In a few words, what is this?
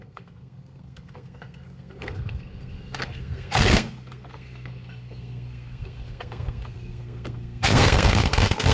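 impact wrench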